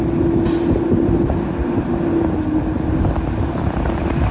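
A Peterbilt garbage truck's engine running as the truck drives slowly toward the listener, a steady rumble with a held droning tone that dips slightly in pitch partway through.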